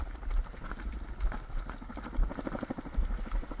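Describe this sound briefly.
Classic cross-country skis hissing along the tracks, with scattered clicks of ski poles planting in the snow. Wind rumbles unevenly on the skier's body-worn camera microphone throughout.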